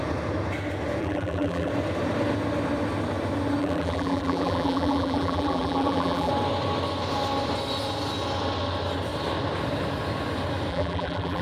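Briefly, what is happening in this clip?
Doublestack intermodal freight trains rolling past.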